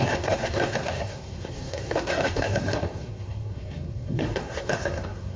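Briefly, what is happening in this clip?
Spatula stirring sliced onions and dried red chillies as they fry in oil in a nonstick wok, scraping and sizzling.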